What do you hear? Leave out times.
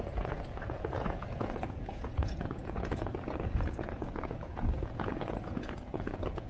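Whole spices (cumin seeds, cardamom pods, cinnamon sticks) sizzling and crackling in hot oil in a small cast-iron pot.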